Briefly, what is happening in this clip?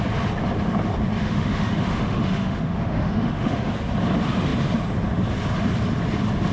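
Snowmobile engine idling.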